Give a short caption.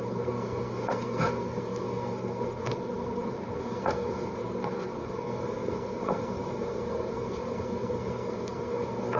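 Knife cutting a block of processed cheese on a plastic cutting board.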